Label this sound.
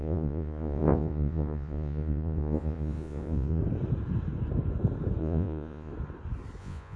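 wind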